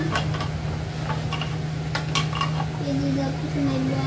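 Light plastic clicks and knocks as the housings and cartridges of a countertop three-stage water filter are handled and fitted, over a steady low hum.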